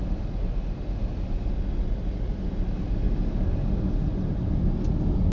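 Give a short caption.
Steady low rumble of a car driving along the road, heard from inside the cabin, with a few faint clicks.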